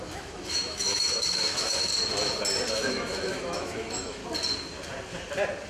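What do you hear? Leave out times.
Draw balls clicking and rattling in a small glass bowl as a hand rummages for one, over a low murmur of voices in the room.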